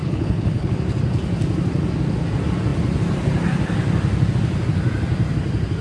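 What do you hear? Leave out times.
Steady low rumbling background noise, unbroken throughout.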